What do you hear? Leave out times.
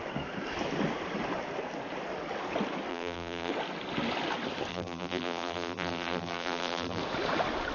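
Fast-flowing river water rushing over rocks, a steady wash of noise.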